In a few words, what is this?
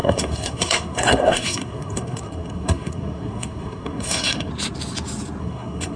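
paper scraping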